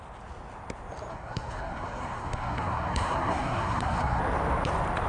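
Football (soccer ball) being passed along the grass: a series of sharp kicks, roughly one a second, over a faint hiss that slowly grows louder.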